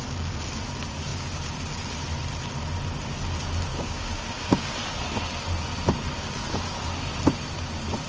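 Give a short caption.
Heard from inside a car driving on a wet road in the rain: a steady low rumble of engine and tyres under a light hiss.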